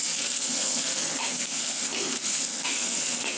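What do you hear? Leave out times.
Egg frying in hot oil in a wok: a steady sizzle, with the spatula scraping and ticking against the wok as the egg is stirred and broken up.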